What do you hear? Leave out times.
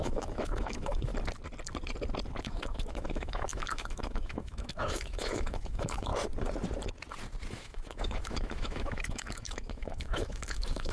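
Close-miked eating with the hands: chewing and crunching of puri and curry-soaked meat, with many small irregular wet clicks and the food being torn and handled.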